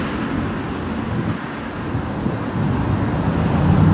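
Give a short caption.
Road traffic.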